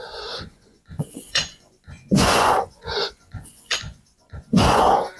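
A man breathing hard and forcefully through seated barbell curls: two loud, sharp breaths about two and a half seconds apart, with softer breaths between. A couple of faint sharp clicks come in between, likely from the bar.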